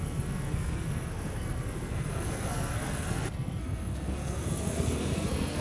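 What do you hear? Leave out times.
Street traffic noise: a steady low rumble of passing vehicles.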